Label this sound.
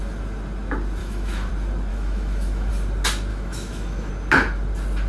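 knife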